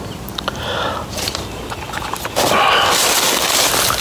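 Handling noise from a rifle being lifted and moved close to the camera: a few faint clicks, then about two and a half seconds in, a louder stretch of rustling and rubbing.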